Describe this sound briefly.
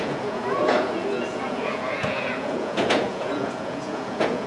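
Indistinct voices in a large indoor hall, with sharp knocks scattered throughout from ball play during a team match.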